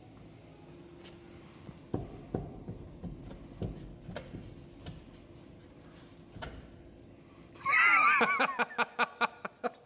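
Knocks and thuds as a heavy truck tire is wrestled by hand on its wheel. About seven and a half seconds in there is a loud squeal, followed by a quick run of clicks and rattles.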